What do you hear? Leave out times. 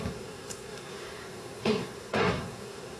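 Light clicks and knocks of pliers and a windshield-removal tool handled on a car roof.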